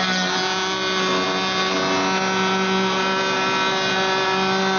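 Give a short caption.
DeWalt plunge router running at full speed, its spinning bit cutting a test groove into a pallet-wood board: a steady whine over the rough noise of the cut.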